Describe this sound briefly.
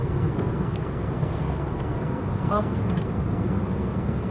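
Steady road and engine rumble heard inside the cabin of a moving car, without any change in pace.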